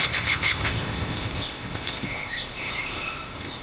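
Short-tailed field vole giving a rapid run of five or six sharp, very high squeaks in the first second. The call is the kind that field voles give when defending their territory, likened to a child's squeaky toy.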